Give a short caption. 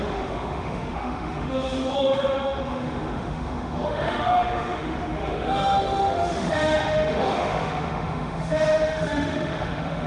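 Indistinct voices talking, echoing in a large gymnasium.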